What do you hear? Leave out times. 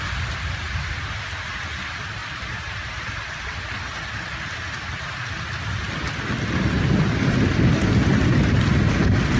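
Steady rain hissing through a thunderstorm.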